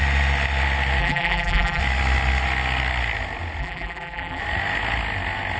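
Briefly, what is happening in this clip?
Motor vehicle engine running under way, easing off and picking up again several times so that its pitch drops and rises, with a steady high whine over it.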